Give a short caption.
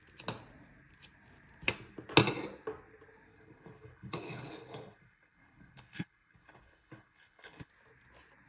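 Hard plastic attachments and the body of a Dirt Devil Scorpion handheld vacuum being handled on a wooden desktop, with the vacuum switched off. Scattered clicks and a few sharp clacks come through.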